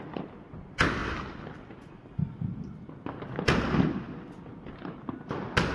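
Cock Brand Tri Colour Angels aerial firework shells going off: three sharp bangs about two and a half seconds apart, with faint crackling between them.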